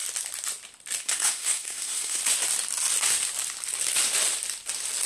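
Small plastic bags of diamond-painting drills crinkling as they are handled. The rustling comes in irregular bursts, with a couple of sharper crackles around the middle.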